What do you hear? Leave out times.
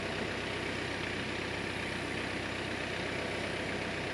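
Compact tractor engine idling steadily.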